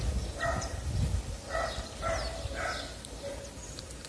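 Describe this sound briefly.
Tabby cat eating wet cat food right at the microphone.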